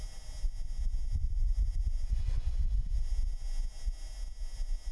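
Martian wind picked up by the Perseverance rover's microphone: a low rumble that rises and falls a little, with the rover's own noise filtered out.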